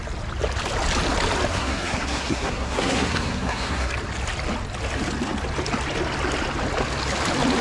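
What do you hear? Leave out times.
Lake water lapping and splashing against the rocks of a breakwall, with wind rumbling on the microphone.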